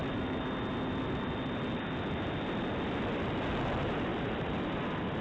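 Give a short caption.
Radio-controlled model airplane's motor and propeller running at full power, heard from a camera on board during takeoff and climb.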